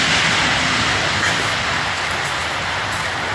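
The big flywheel of an antique hand-cranked post drill spinning freely: a faint, steady whir that slowly fades as the wheel coasts down, with one small click about a second in.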